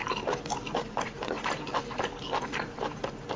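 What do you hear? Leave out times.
Close-miked chewing and biting of raw Arctic surf clam: a steady run of short mouth clicks and smacks.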